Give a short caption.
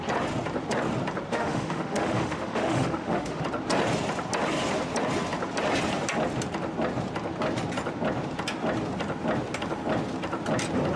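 Forging-shop machinery running, with dense, irregular metallic clatter and knocks as hot steel shovel blanks are pressed in the dies and handled with tongs.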